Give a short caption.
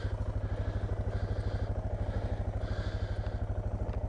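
Suzuki DR650's single-cylinder four-stroke engine idling steadily with an even, rapid beat.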